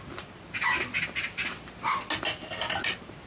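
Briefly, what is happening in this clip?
Close-up chewing and mouth sounds of a person eating fresh fruit and vegetables: a string of short wet smacks.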